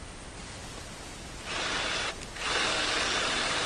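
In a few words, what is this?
drill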